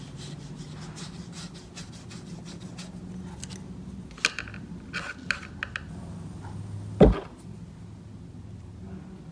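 Watercolour brush faintly scrubbing across paper, then a few light clicks and one soft thump about three-quarters of the way through, over a low room hum.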